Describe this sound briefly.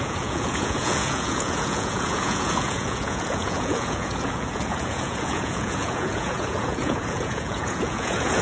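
Fast-flowing river water rushing over shallow rapids, a steady noise of current that swells a little at times.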